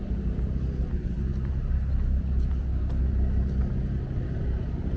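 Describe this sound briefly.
Engine running steadily with a low rumble.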